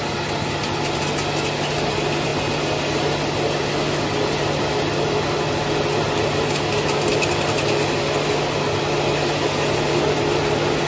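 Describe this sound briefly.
Cap inspection machine and surrounding factory machinery running.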